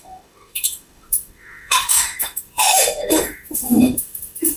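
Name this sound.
kitchen utensils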